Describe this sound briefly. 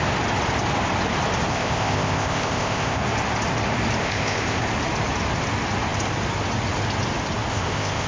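Steady street noise: a constant rushing hiss over a low rumble, with no distinct events.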